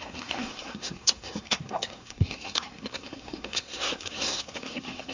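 Close-up crunching and chewing of crispy breaded fried chicken, with irregular small crackles and clicks from the bites.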